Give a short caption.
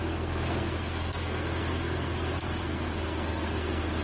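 Ultralight plane's piston engine running steadily, heard from inside the cockpit with airflow noise.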